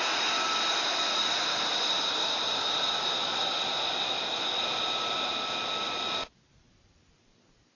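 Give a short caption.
F-35B's F135 jet engine running on the ground: a steady rushing roar with a high turbine whine.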